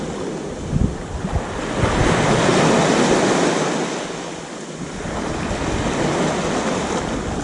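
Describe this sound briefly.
Small waves washing up onto a sandy beach at the water's edge.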